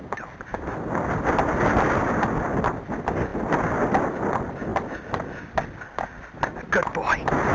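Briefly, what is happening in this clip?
Wind rushing over a camera microphone, turned down low, with a faint muffled voice under it.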